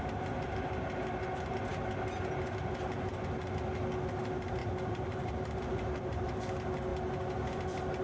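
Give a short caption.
Cab noise of an FS E.656 electric locomotive running at speed: a steady low rumble of the wheels on the track with a constant hum of several steady tones from the locomotive's running gear.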